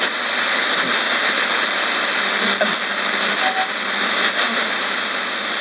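Tabletop radio hissing with between-station static as its tuning dial is swept slowly by hand across the band, with a few faint clicks and brief blips of signal breaking through the steady hiss.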